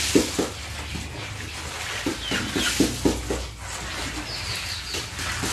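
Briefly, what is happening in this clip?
Domestic fowl clucking in short, irregularly repeated calls, with a few brief high chirps of small birds.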